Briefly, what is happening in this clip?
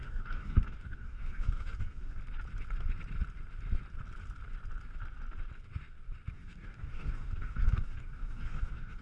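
Mountain bike going fast down a forest dirt trail: wind rush on the microphone and a steady high whir, with repeated knocks and rattles as the bike hits bumps.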